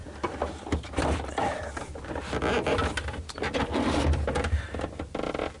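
Refrigerator ice maker assembly being slid back along its plastic rails into the freezer compartment: faint plastic rubbing and scraping, with a few sharp clicks and knocks, one about a second in and another about four seconds in.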